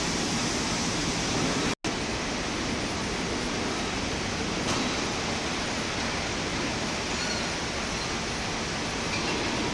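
Steady, loud, rushing industrial noise at the run-out of a continuous steel billet caster, with no distinct knocks or tones. The sound cuts out for an instant about two seconds in.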